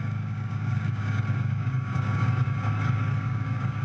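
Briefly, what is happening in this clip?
Caterham 420R SV's four-cylinder engine pulling hard on track, heard on board.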